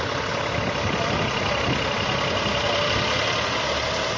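Tractor-powered wheat thresher running steadily as wheat is fed in: the tractor engine's low hum under the noise of the spinning threshing drum.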